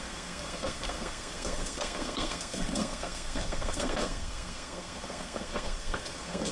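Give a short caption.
Scattered metallic clinks, taps and knocks of a steel bolt and washer being fitted through the steel frame of a plastic cart bed while the bed is shifted about.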